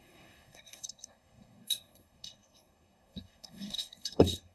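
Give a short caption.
Small plastic rabbit toy clicking and clinking with a brief high ring as it is handled, in two clusters of taps.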